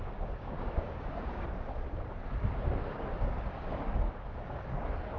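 Wind gusting on the microphone over small lake waves washing onto the shore.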